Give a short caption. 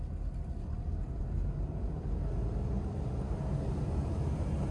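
Steady low rumble of a car driving on a snow-packed road, heard from inside the cabin: engine and tyre noise.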